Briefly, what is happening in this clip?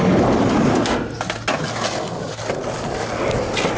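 Skateboard wheels rolling on a concrete skatepark surface, a steady rumbling roll with a few sharp knocks of the board along the way.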